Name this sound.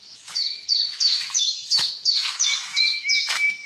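bird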